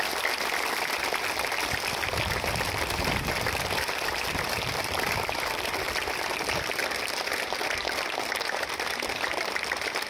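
A crowd of schoolchildren clapping steadily: a dense, even patter of many hands that keeps up without a break.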